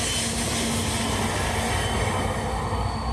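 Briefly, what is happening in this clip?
Freight train rolling past, its wheels squealing on the rail with thin, steady high tones over the rumble.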